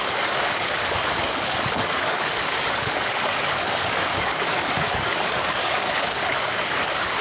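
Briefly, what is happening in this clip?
Shallow stream rushing out of a culvert and over rocks: a steady, even rush of water.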